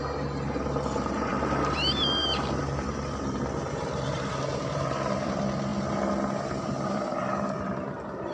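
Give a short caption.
Steady low engine drone, with two high-pitched animal calls over it.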